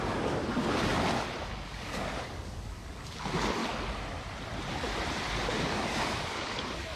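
Small waves breaking and washing up a sandy shore, swelling and falling back every two to three seconds, over a steady low rumble of wind on the microphone.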